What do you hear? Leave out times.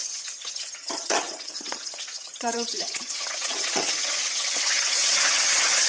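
Green chillies and curry leaves sizzling in hot oil with mustard seeds, a metal spatula scraping and tapping the pan as they are stirred.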